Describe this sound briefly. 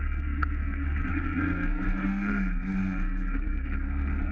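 Onboard engine of a small motor vehicle running steadily under way.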